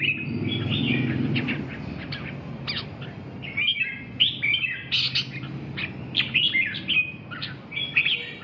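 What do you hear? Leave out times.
Caged red-whiskered bulbuls singing.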